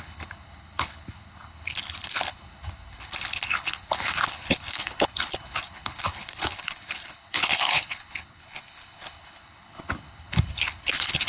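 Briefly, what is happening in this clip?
Glitter-filled squishy stress balls being squeezed and pulled by hand, giving sticky crackling and tearing sounds in irregular bursts with quiet pauses between.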